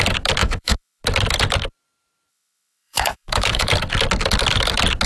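Rapid typing on a computer keyboard: three bursts of quick keystrokes separated by short pauses, with one louder single click about three seconds in.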